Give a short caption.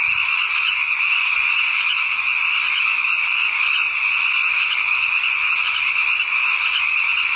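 A steady, dense chorus of frogs calling, unbroken throughout.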